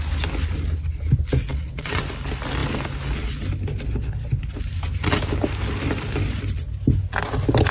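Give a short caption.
Blocks of gym chalk being crushed and crumbled by hand into loose chalk powder: irregular dry crunching and crumbling.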